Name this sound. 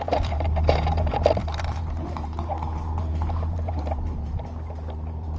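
footsteps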